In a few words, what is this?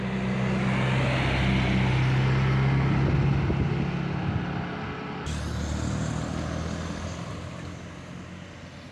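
truck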